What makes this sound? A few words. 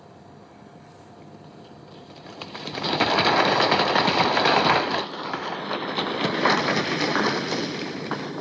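vehicle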